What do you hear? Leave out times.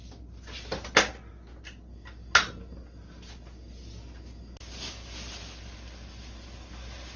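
Several sharp clacks and knocks as a plastic-capped oil bottle is handled, closed and set down next to a stainless steel pot.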